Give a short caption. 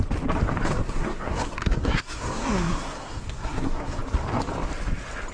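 Mountain bike rolling down a rocky trail strewn with dry leaves: tyres crunching through the leaves and clattering over rocks, with frequent sharp knocks from the bike.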